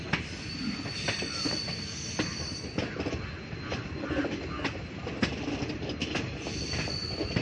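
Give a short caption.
Express train coaches rolling out through junction points: a steady rumble of wheels on rail, with frequent sharp, irregular clacks as the wheels cross rail joints and crossings.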